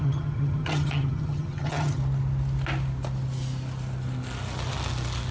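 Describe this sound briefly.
Mountain bike riding along a narrow wooden beam.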